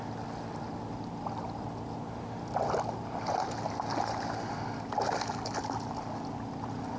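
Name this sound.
fish splash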